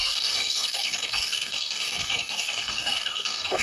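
Small fishing boat's inboard diesel engine running with a loud, steady rattle and clatter.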